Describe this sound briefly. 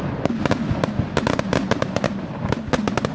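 Aerial fireworks display.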